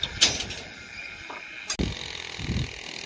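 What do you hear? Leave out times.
Construction-site background noise on a rebar deck.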